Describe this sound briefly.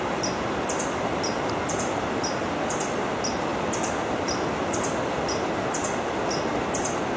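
Forest ambience.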